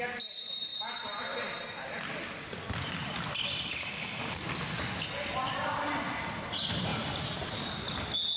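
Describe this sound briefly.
Handball game sounds echoing in a large sports hall: the ball bouncing and slapping on the wooden court, with scattered knocks and players' voices calling out.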